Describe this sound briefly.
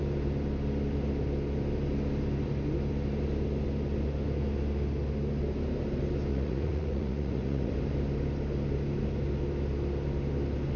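Engine and propeller of a single-engine light aircraft droning steadily in cruise, heard from inside the cockpit.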